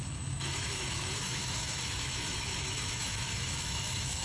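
Cordless drill running steadily in reverse, starting about half a second in. Its 9/64 drill bit is angled in a broken exhaust-manifold bolt so that it bites and backs the bolt out of the engine block.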